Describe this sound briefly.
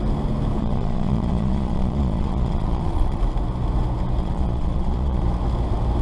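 VW Golf 6 GTI driving hard on a wet track, heard from inside the cabin: its engine note rises and falls several times over a steady rumble of tyre and road noise.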